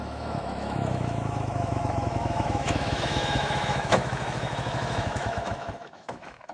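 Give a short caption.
Small motorcycle engine running as the bike rides up close and grows louder.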